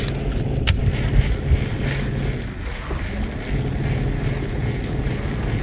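Baitcasting reel being cranked to retrieve a spinnerbait just after a cast, with one sharp click about half a second in as the reel engages, over a steady low hum.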